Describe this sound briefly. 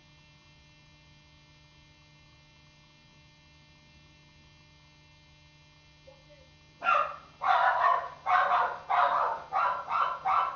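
A steady electrical hum.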